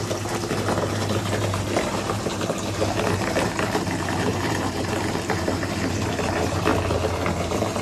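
Water running steadily into a bathtub from the tap, with a steady low hum underneath.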